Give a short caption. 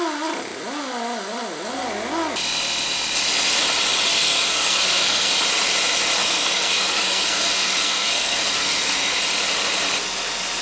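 A pneumatic die grinder with a rotary burr whines at a high pitch that wavers up and down as it is pressed into a steel hammer head.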